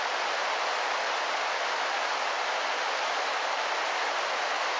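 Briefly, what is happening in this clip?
Water rushing steadily down a small waterfall, cascading and splashing over ice-crusted stones.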